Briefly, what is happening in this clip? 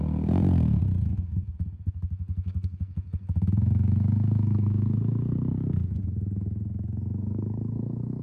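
Brand-new YCF Pilot 150e pit bike's single-cylinder four-stroke engine running and being ridden, its pitch rising and dropping several times as it is revved up and eased off.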